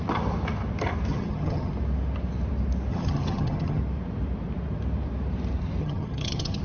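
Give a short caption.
A cardboard toy box being handled and turned over on a tabletop: scattered taps, scrapes and light knocks of fingers and cardboard, over a steady low hum.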